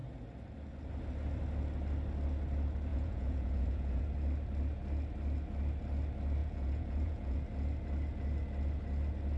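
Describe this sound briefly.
John Deere 4430's six-cylinder turbo diesel running from cab, just fired up after an oil change to bring up oil pressure with fresh warm oil.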